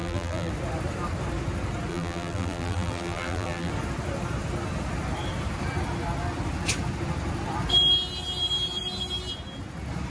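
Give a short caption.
Steady road-traffic rumble with indistinct voices underneath.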